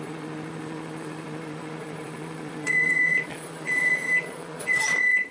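Daewoo microwave oven running with a steady hum as its timer runs out, then three beeps at one pitch about a second apart signalling the end of the cooking cycle. Over the third beep the door latch clicks open and the hum stops.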